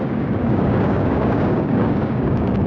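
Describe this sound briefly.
Wind rushing over the microphone of a moving motorcycle, with the bike's engine and road noise underneath.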